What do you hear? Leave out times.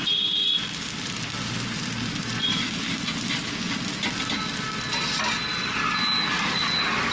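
Busy street traffic with several vehicle horn honks.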